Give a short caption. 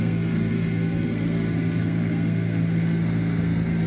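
Cabin noise inside a Boeing 767 airliner in flight: a steady, loud jet-engine drone with a deep hum and faint high whining tones over an even rush of air noise.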